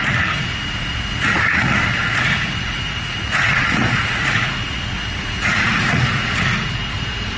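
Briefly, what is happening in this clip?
Paper tube (paper core) making machine running.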